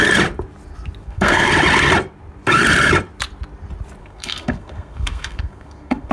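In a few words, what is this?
blender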